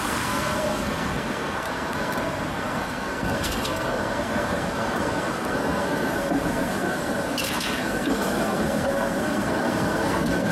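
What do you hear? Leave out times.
City trams running on street track, mixed with road traffic: a steady rumble of wheels on rail with scattered clicks.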